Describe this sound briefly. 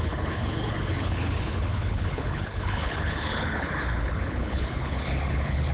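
Road traffic: cars and vans passing on a town street, with a steady rumble.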